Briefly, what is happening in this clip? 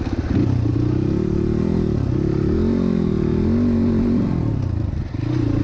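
A Crossfire 250 dirt bike's engine ridden off-road, its revs rising and falling repeatedly as the throttle is worked.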